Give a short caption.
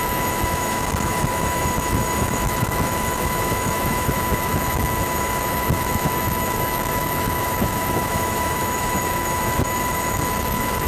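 Loud, steady mechanical roar with a constant high-pitched whine and its overtone, no change in pitch or level.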